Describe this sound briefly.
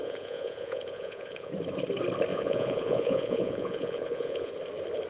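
Underwater sound through a camera housing: a scuba diver's exhaled bubbles gurgling in surges, over a steady underlying noise, with scattered sharp clicks later on.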